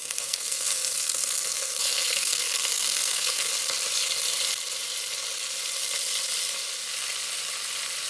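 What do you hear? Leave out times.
Chunks of raw beef sizzling in hot olive oil in a heavy enamelled pot as they are added with tongs.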